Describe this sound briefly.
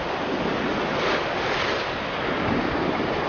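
Shallow surf washing in over a sandbar, with wind on the microphone.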